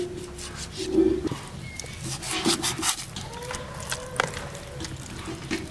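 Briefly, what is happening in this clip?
Kitchen knife cutting raw chicken into pieces in a plastic bowl: wet slicing and squelching with light knocks, joined by a few short animal calls.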